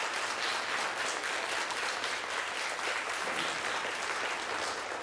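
Congregation applauding: dense, steady clapping that fades out near the end.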